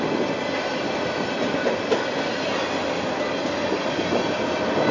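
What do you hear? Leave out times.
Union Pacific freight train of covered hopper cars rolling past: a steady rumble of steel wheels on rail, with a few irregular clacks as wheels cross rail joints and a faint steady high whine over it.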